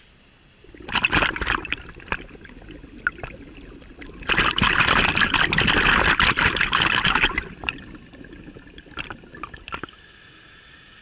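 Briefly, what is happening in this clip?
A diver's exhaled air bubbling out of the regulator underwater.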